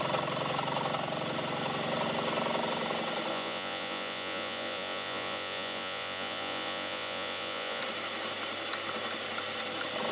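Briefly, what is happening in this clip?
Milling machine running.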